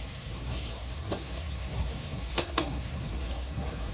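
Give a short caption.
Food sizzling as it is stir-fried in a wok over a gas burner, with a metal ladle clinking and scraping against the wok many times along the way.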